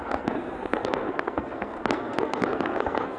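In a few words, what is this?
fireworks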